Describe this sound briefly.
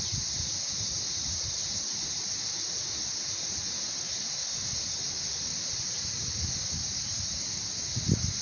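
A steady high-pitched hiss fills the background. Under it, a tabby street cat crunches dry kibble in small irregular crackles.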